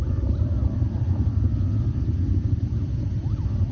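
Soyuz-FG rocket's engines during first-stage flight, heard as a steady low rumble.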